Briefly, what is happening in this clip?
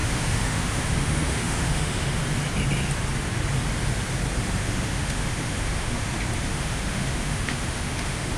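Steady traffic noise from a busy multi-lane city road: a constant hiss over a low rumble.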